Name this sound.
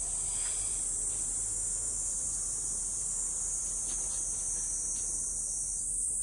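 insects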